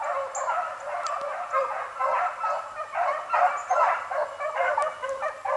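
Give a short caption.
A pack of beagles baying as they run a rabbit's trail.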